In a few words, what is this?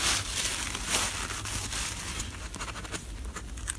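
fountain pen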